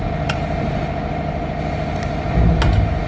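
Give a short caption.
Dull knocks and clunks of a chrome barber-chair armrest bracket being handled against the seat frame during assembly.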